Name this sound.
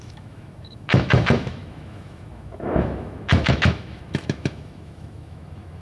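gunfire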